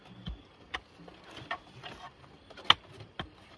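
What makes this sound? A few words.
tool strikes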